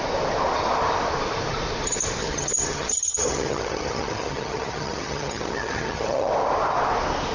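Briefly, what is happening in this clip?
Field recording of unidentified animal calls, which the recordist attributes to a yowie.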